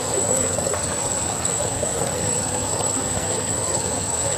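Shallow river flowing over gravel and pebbles: a steady rush of running water. A thin, steady high-pitched whine sits over it.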